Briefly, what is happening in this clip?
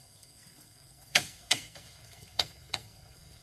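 A series of sharp knocks or strikes, each ringing briefly, about twenty in all.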